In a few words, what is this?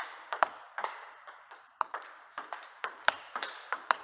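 table tennis ball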